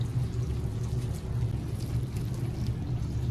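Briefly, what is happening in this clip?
Steady low mechanical roar, with a few faint clicks and knocks over it.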